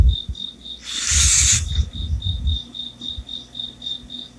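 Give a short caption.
Cricket chirping steadily.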